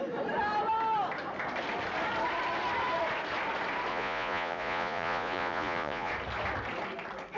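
Audience applauding for several seconds, with a few voices calling out over the clapping about half a second in.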